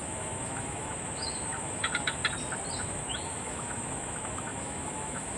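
Steady high-pitched drone of insects, with scattered bird chirps and a short run of four or five quick ticks about one and a half seconds in.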